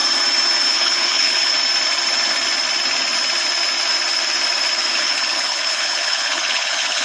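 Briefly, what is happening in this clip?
Jainson Jupiter-400 battery-powered hydraulic crimping tool running through a crimp cycle on a 300 sq mm aluminium terminal: its motor and hydraulic pump run steadily under load, with a high whine held throughout.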